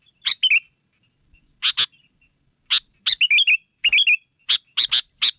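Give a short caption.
Sooty-headed bulbul (kutilang) calling energetically: loud clusters of short, chirpy notes, repeated again and again with short pauses between the phrases.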